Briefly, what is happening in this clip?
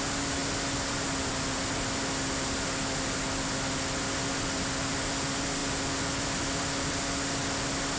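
Freewing P-51D RC warbird's electric motor and propeller running at steady flight throttle, heard from an onboard camera over loud rushing airflow.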